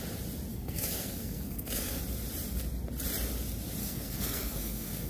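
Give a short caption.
Plastic fan rake sweeping through a deep layer of dry fallen leaves.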